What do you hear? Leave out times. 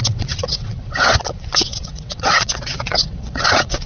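Sliding rotary paper trimmer cutting card tags.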